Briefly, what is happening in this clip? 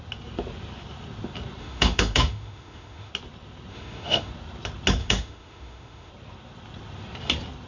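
A metal serving spoon scraping through cooked rice and knocking against the side of a metal cooking pot.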